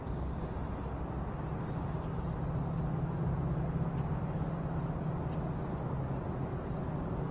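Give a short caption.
Outdoor ambience: a steady low rumble, with an insect chirping faintly at a steady pace and a few short bird calls.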